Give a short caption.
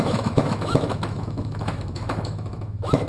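Airsoft gunfire.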